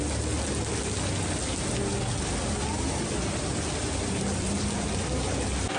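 Heavy rain pouring onto a flooded street, a steady hiss. Near the end it gives way to people talking.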